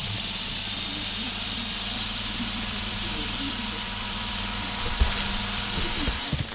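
Kyosho EGG Neon Messenger toy helicopter's small electric motor and rotor whirring as a steady high hiss over a low hum while it hovers. A few low knocks come about five to six seconds in, and the whir fades away near the end as it comes down.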